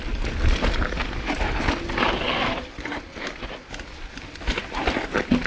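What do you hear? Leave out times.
Enduro mountain bike descending a rocky dirt trail: tyres crunching and skidding over loose stones, the bike rattling over bumps, with heavy wind buffeting on the camera's microphone.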